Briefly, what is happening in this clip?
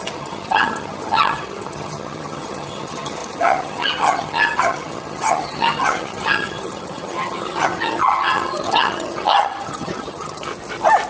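Dogs barking and yipping at play.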